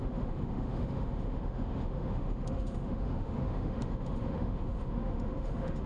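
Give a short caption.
Steady road and engine noise of a car driving at cruising speed, heard from inside the cabin: a constant low rumble of tyres and engine.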